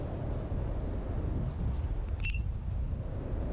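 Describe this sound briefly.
Wind buffeting the microphone of a paraglider pilot's camera in flight: a loud, steady rumble of rushing air.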